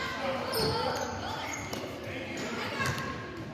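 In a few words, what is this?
basketball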